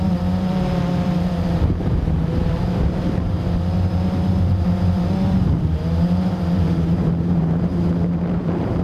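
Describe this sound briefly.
Blade 350 QX3 quadcopter's electric motors and propellers whining steadily, heard from the GoPro carried on the drone itself.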